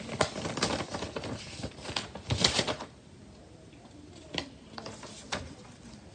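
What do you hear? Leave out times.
A sheet of paper being handled close to the microphone, crinkling and rustling in irregular bursts.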